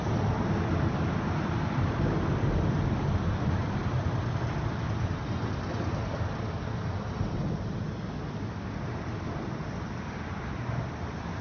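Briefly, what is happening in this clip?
Steady rumble of road traffic on the elevated highway overhead.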